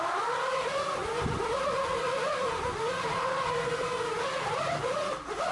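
Diatone GT200S 5-inch FPV racing quadcopter spinning up and flying, its brushless motors and propellers whining, the pitch wavering up and down with the throttle. A few sharp knocks near the end.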